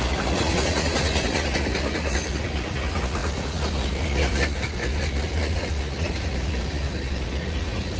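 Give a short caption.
Covered hopper cars of a freight grain train rolling past close by: a steady, loud rumble of steel wheels on rail, with scattered clacks over the rail joints.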